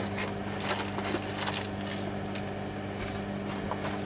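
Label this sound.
pot of water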